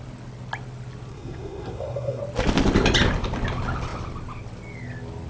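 A parrot bathing in a shallow bird bath: a burst of splashing and wing-flapping in the water, lasting about a second and a half from about halfway through.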